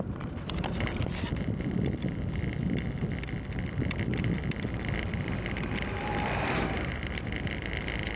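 Wind rushing over a camera on a moving vehicle, mixed with steady engine and road noise, with scattered sharp knocks and rattles throughout.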